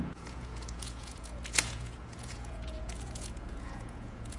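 Shrink-wrapped Apple Pencil (2nd generation) box handled in the hands: faint crackling and rustling of the plastic film, with one sharp click a little under two seconds in, over a steady low hum.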